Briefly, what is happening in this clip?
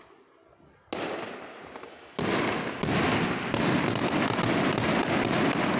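Aerial fireworks going off.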